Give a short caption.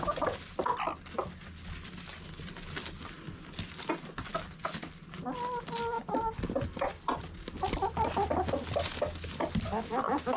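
A flock of hens clucking as they feed on a pile of fresh greens, with many quick sharp pecking clicks as they strike and tear at the leaves.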